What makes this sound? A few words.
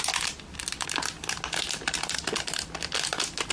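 plastic bag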